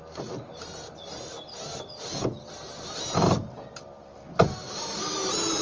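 Red cordless drill-driver driving a screw through a metal angle bracket into a timber stud: several short bursts of the motor, a sharp click about four and a half seconds in, then a longer run whose whine rises in pitch.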